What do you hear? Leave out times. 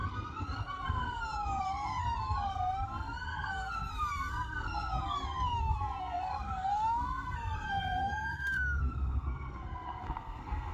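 Several police sirens wailing at once, their rising and falling tones overlapping.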